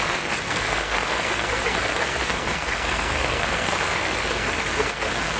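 Heavy tropical rain falling steadily onto floodwater and pavement, a dense even hiss, with a low steady hum underneath.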